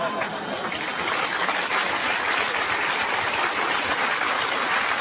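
Theatre audience applauding: steady, dense clapping from a large crowd.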